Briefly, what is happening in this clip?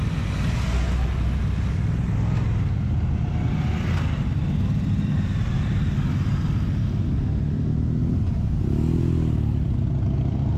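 Motorcycles riding past one after another, their engines running steadily.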